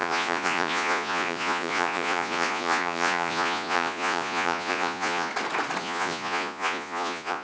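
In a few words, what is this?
applause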